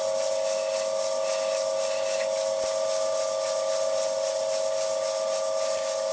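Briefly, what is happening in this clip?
Vintage Karger lathe running with a steady whine, under a steady hiss of the spinning steel backing-plate register being filed and rubbed by hand.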